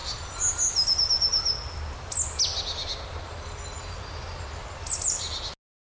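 Forest birds calling faintly over a low steady rumble: a quick series of high notes about half a second in, high falling calls about two and a half seconds in, and more calls near the end. The sound cuts off suddenly shortly before the end.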